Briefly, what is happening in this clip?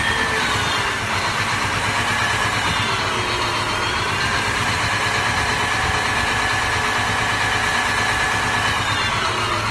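Terex TA400 articulated dump truck's diesel engine idling steadily, with a higher whine gliding slowly up and down over it.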